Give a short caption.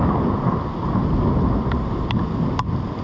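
Heavy rain falling steadily on a paved parking lot and parked cars, a continuous hiss.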